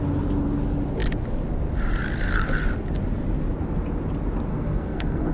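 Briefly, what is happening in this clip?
Steady low rumble of the drifting boat's surroundings.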